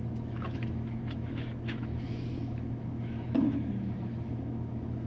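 Steady low hum of a small room, with faint small clicks and rustles and one sharp knock about three and a half seconds in.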